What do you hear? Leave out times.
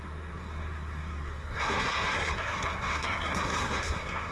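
Link-Belt excavator's diesel engine running steadily while its bucket tears into a wood-frame house.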